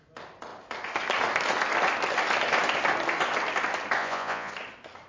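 Applause from a room of people clapping: a few separate claps just under half a second in, quickly swelling into full applause that dies away near the end.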